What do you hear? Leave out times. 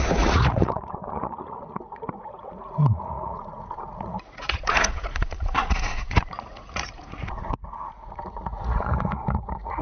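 Water sloshing and gurgling around a waterproof action camera as it goes from the surface under the water. The sound is muffled, with irregular surges and crackles.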